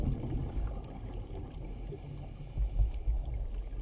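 Underwater sound picked up through a dive camera's housing: a low, muffled rumble of water movement, with a faint hiss from about two seconds in until a little past three.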